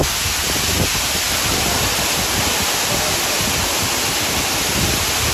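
Waterfall rushing: a steady, even roar of falling water, with one brief low thump about a third of half a second in.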